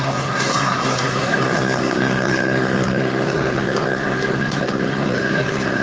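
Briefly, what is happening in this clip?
Greenworks Pro 80V two-stage electric snow blower running and throwing snow, its electric motor giving a steady whine.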